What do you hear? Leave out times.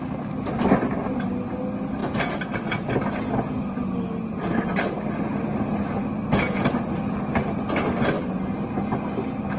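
Hitachi hydraulic excavator's diesel engine running steadily under load as its steel bucket digs into a pile of broken rock, with repeated knocks and clatter of stones scraping and tumbling against the bucket.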